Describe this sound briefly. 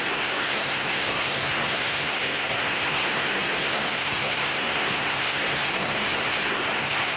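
Waterfall spilling in many thin streams down a stepped rock face: a steady rushing hiss of falling water.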